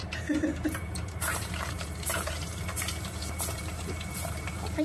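Floured chicken-breast karaage pieces sizzling as they deep-fry in a pot of hot oil, with a steady crackle of small pops. There are a couple of sharp knocks near the start.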